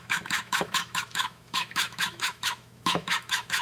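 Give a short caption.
Fork beating raw eggs in a bowl.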